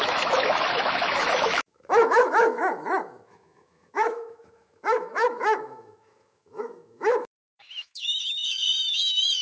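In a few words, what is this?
dog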